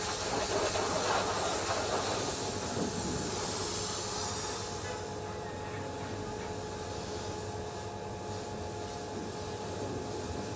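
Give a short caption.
Hot-water pressure washer spraying the wheels and chassis of a truck, a steady hiss of the jet with the machine running underneath in a steady hum.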